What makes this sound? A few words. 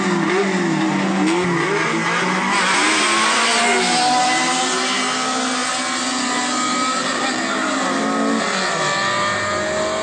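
race car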